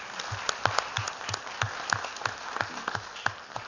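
Audience applauding, many people clapping at once, tailing off near the end.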